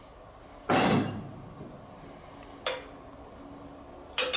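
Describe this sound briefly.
Glass clinks and knocks while dark beer is poured from a glass bottle into a tall wheat-beer glass.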